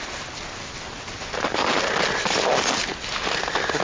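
Snow crunching and rustling in a dense run of crackles. It starts about one and a half seconds in and is loudest just before three seconds.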